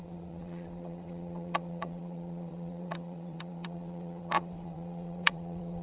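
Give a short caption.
A steady low hum from a small motor.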